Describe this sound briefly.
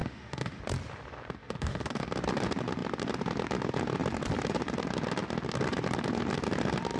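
Fireworks finale barrage: many aerial shells bursting and crackling at once, a near-continuous run of overlapping bangs.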